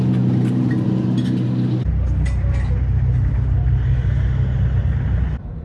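A motor vehicle engine idling with a steady hum. About one and a half seconds in, it cuts abruptly to a deeper, steady engine hum, which drops away just before the end.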